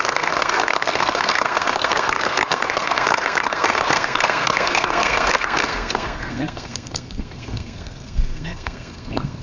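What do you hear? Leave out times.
Audience applauding.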